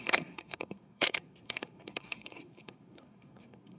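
Rustling and crackling handling noise: irregular sharp clicks and crinkles, dense for about three seconds, then thinning to a few faint ticks.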